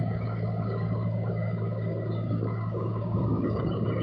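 Heavy rain pouring down on a city street, a continuous splashing and gurgling of water, over a steady low hum. It swells a little near the end.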